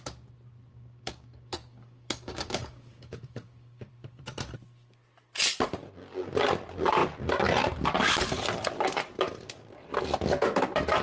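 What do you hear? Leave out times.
Two Beyblade Burst spinning tops clattering in a plastic stadium.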